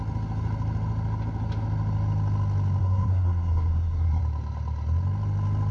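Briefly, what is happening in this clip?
JCB backhoe loader's diesel engine running steadily while digging and loading soil.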